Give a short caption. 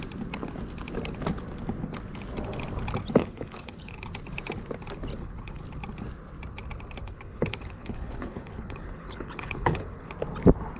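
Bicycle rolling over a rough dirt and gravel path, rattling with dense, irregular small clicks and ticks, with a few sharper knocks as it jolts over bumps.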